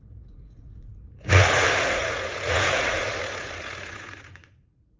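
Makita HR2631F rotary hammer drill's electric motor switched on by its trigger. It starts suddenly, surges again about halfway, then winds down and stops after about three seconds.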